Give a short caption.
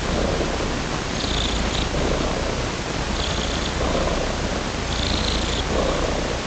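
Domestic tabby-and-white cat purring steadily.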